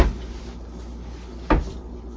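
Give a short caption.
A metal fork is set down on a ceramic plate with a sharp clink.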